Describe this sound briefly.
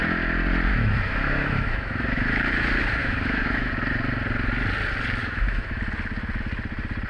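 Enduro motorcycle ridden over a muddy, rutted forest track, its engine running steadily as heard from a helmet-mounted camera.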